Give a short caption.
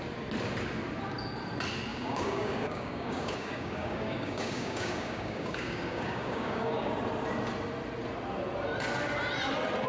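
Badminton rackets striking shuttlecocks in irregular sharp clicks, over steady background chatter of many players in a large echoing gym hall.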